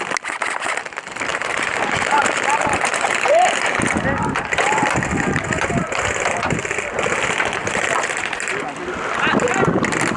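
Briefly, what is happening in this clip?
An airsoft player running across hard dirt, carrying a rifle: footfalls and the rattle and rub of gear.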